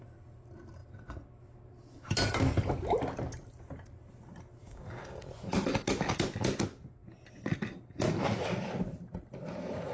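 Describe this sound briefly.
Die-cast toy cars splashing into a tub of water and clicking against each other, in three short bursts of splashing and clatter.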